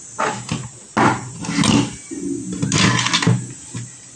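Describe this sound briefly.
A switching power supply circuit board handled and turned over on a wooden bench: a series of knocks and scraping taps.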